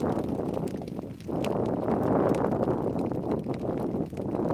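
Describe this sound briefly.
Dry grass burning in a low flame front, a dense crackling over a steady rushing sound.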